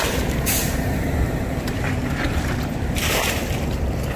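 Wet squelching and splashing of feet and hands in soft pond mud as a boy wades and gropes for fish, with a sharp splash just after the start, a smaller one soon after and another about three seconds in, over a steady low rumble.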